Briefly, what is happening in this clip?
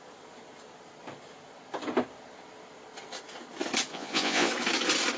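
Sizzix Big Shot die-cutting machine being hand-cranked.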